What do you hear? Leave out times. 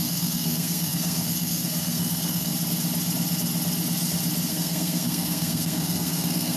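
CNC gantry mill spindle running an eighth-inch two-flute end mill through aluminum at a steady pulsing hum, over the constant hiss of mist coolant spray.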